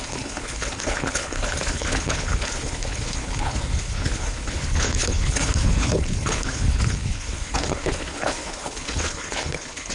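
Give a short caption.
Electric mountain bike riding over rough trail: tyres on dirt and rock, with frequent sharp clicks and knocks of the bike rattling.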